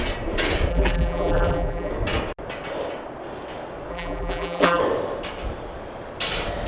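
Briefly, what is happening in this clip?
A man breathing hard through exertion and fear, in repeated heavy breaths, with irregular footsteps and knocks on metal stair grating.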